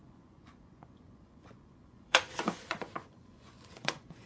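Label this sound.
foil pan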